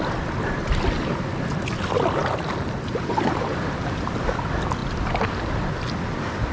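Steady rush of whitewater in a rocky river rapid, with a few short sharp sounds over it.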